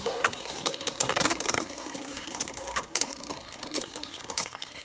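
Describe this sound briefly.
Two Beyblade Burst spinning tops, Mirage Fafnir and Brave Valkyrie, spinning and colliding in a plastic stadium.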